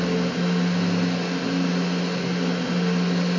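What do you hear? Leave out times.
Enclosed desktop 3D printer running a print.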